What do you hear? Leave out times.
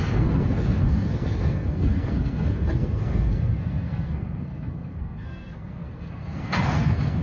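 Freight train of covered hoppers and gondola cars rolling past close by: steady rumble and clatter of steel wheels on the rails.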